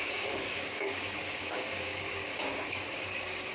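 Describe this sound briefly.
Spiced beef sizzling as it browns in a non-stick pot, stirred with a spatula that knocks sharply against the pot several times.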